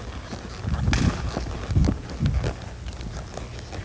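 Hoofbeats of a horse spinning at speed on soft arena dirt: muffled thuds in an uneven rhythm, with one sharper click about a second in.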